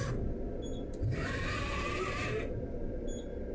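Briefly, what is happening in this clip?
Z-axis drive of a CNC vertical mill moving the spindle head down in two quick jogs.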